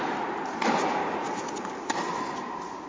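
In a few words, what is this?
tennis ball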